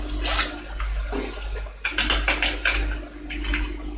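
Light clicks and small rattles of a swivel-type USB flash drive's plastic body and metal cover being handled and test-fitted together, with a quick cluster of clicks about two seconds in.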